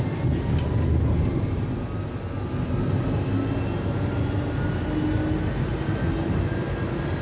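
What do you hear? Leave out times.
Electric tram running on rails.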